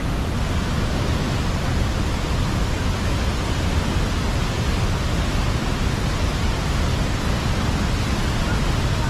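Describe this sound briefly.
Tegenungan Waterfall pouring into its plunge pool: a loud, steady rush of falling water.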